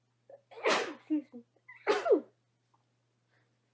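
A woman sneezing twice, about a second apart.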